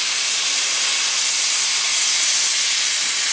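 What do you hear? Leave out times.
Steady hiss of steam escaping from standing steam locomotives.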